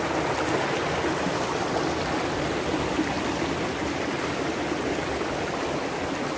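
A shallow rocky stream running over and between boulders: a steady rush of water.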